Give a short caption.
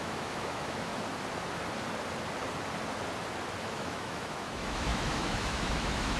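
A river rushing through a rocky gorge, a steady rush of water.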